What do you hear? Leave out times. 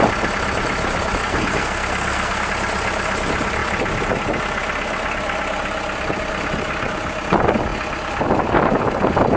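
Kubota L2501 tractor's three-cylinder diesel engine idling steadily, with a few brief louder bumps along the way.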